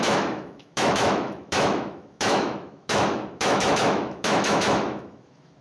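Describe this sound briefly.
Semi-automatic 9mm pistol fired rapidly in an indoor range: a long run of close to twenty shots in quick strings, each with a short echo.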